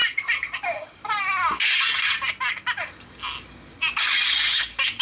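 Baby laughing in repeated bursts of giggles, with short pauses between fits.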